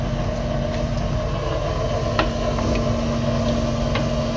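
Steady engine hum with a constant low tone, joined by a few faint light clicks, as of chopsticks tapping an aluminium pot.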